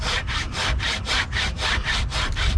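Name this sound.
rasp plane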